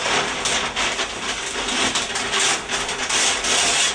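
Newspaper rustling and crinkling as the pages are handled and crumpled, with louder crackles about two and a half seconds in and again near the end.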